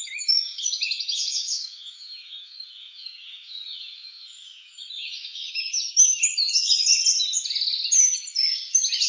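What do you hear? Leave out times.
Many small birds chirping and twittering in a dense chorus of short, quick, high calls and trills, swelling and fading in waves.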